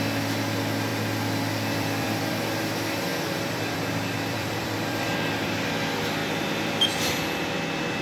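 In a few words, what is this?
CNC spindle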